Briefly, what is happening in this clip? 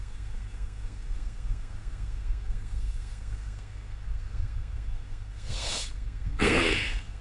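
Steady low hum with no speech.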